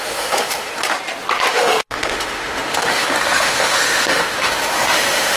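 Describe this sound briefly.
Skateboard wheels rolling on a concrete bowl, with repeated sharp clacks of the board and trucks striking the concrete and coping.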